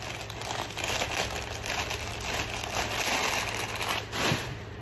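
Crinkling and rustling as pajama sets are handled, in several short bursts.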